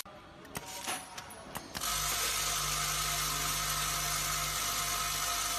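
Screw and bolt weighing-and-dosing packing machine running with a steady mechanical hum while a weigh hopper fills. The hum drops away about half a second in, a few sharp clicks follow, and it returns louder about two seconds in.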